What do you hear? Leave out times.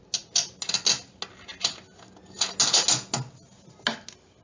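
Irregular plastic clicks, rattles and knocks of hands snapping MC4 solar-panel connectors into a power box's receptacles and working on the cable connections beneath it.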